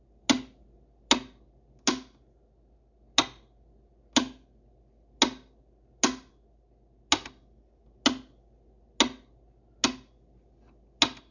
Sound effects > Objects / House appliances
MECHSwtch-Samsung Galaxy Smartphone, CU Breville Electric Juicer, Toggle Switch Nicholas Judy TDC
A Breville electric juicer toggle switch.
toggle, Phone-recording, foley, electric, juicer, switch